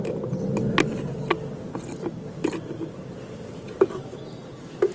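A lump of charcoal crackling with scattered sharp pops, about half a dozen, as it heats to a glow in the focused sunlight of a solar lens, over a low steady hum.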